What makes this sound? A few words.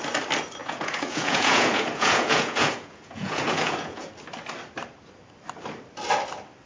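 frozen peas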